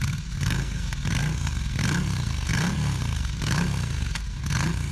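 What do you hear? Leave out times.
Ducati Scrambler's air-cooled L-twin running through an HP Corse GP07 silencer on the straight link pipe.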